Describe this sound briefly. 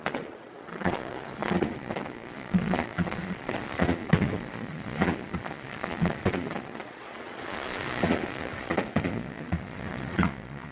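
Aerial fireworks display: a steady run of sharp bangs from bursting shells.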